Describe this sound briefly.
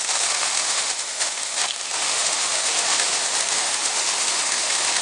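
Hundreds of racing pigeons taking off together from the opened crates of a transport truck.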